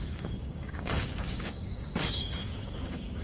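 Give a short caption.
Birds chirping over faint footsteps on a woodland path.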